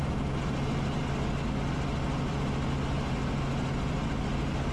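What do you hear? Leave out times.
Helicopter in steady flight: a constant, unchanging drone of engine and rotors, a low hum over an even rush of noise.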